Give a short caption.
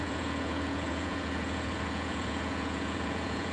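Cummins ISC inline-six diesel of a 1999 NovaBus RTS transit bus, heard on board, running steadily at idle.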